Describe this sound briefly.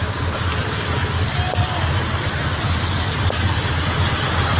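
Steady rain with traffic on a wet street: an even hiss over a low rumble.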